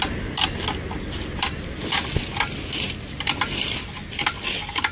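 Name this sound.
water pump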